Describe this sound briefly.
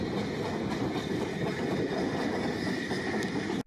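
Narrow-gauge steam locomotive pulling out with its train.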